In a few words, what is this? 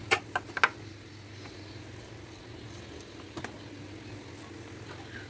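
hand handling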